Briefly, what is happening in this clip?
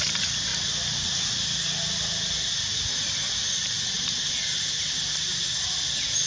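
Steady, high-pitched drone of insects.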